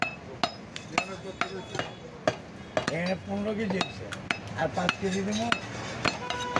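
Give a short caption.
Steel meat cleaver knocking against a wooden stump chopping block as beef is sliced.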